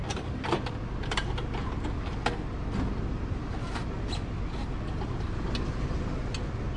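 Wheel clamp being fitted to a car's front wheel: scattered sharp metallic clicks from the clamp's arms and ratchet as it is closed onto the tyre, over a steady low rumble of vehicles.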